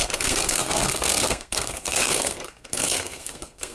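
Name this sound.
paper wrapping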